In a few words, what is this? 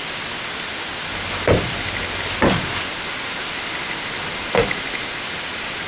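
knock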